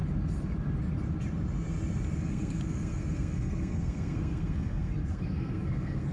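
Steady low rumble of a Boeing 767's engines and rushing air, heard inside the passenger cabin during the descent to land. A faint high whine joins about a second in.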